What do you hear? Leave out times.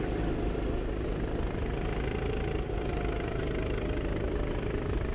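Go-kart engine running continuously under the driver, its pitch rising and falling with the throttle through the corners, over a steady rushing noise.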